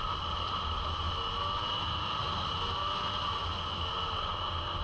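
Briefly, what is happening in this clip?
1996 Suzuki LT80's small two-stroke single-cylinder engine running under way, its pitch rising and falling as the throttle opens and closes, over a heavy, uneven low rumble.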